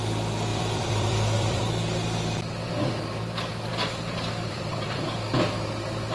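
Diesel engine of a JCB backhoe loader idling steadily with a low hum. In the second half a few short sharp sounds rise briefly above it.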